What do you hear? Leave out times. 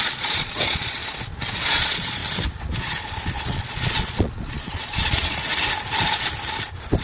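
Wood lathe running with a steady motor whine while a hand-held turning tool cuts a spinning glued-up wooden cylinder, a rough continuous shearing of wood as shavings come off. The sound drops out briefly many times.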